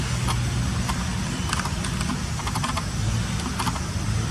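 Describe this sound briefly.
Outdoor ambience.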